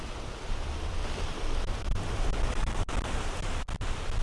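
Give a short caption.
Ocean surf washing and breaking over coastal rocks, heard through heavy wind buffeting on the microphone that adds a loud, uneven low rumble.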